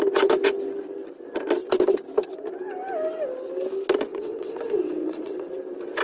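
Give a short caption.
Irregular clicks, taps and light rattles of a steering wheel being handled as a leather cover is worked onto it, with its metal frame knocking on the worktable, over a steady low hum.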